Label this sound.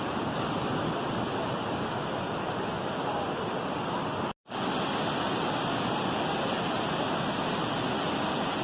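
waterfall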